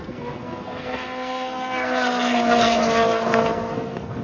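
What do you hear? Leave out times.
Sports cars passing at speed on a race circuit, one after another.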